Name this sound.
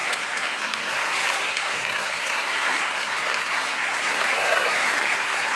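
applause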